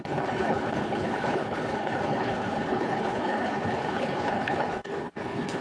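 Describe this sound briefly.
Steady hum of a kitchen stove and appliances, with several steady tones, while a pot of water heats on a black glass hob; a few light clicks of pots and utensils.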